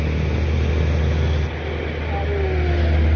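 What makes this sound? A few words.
truck engine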